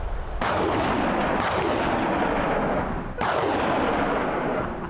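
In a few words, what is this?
gunshot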